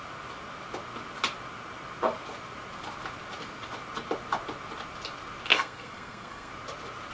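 Cardboard pieces and a roll of duct tape being handled: scattered light clicks and taps at irregular intervals, the sharpest about three-quarters of the way through, over a faint steady room hum.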